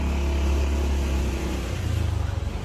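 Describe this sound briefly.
Motorcycle engine pulling away and running loud, with a strong low rumble.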